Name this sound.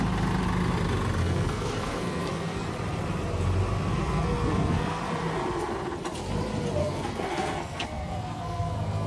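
dump truck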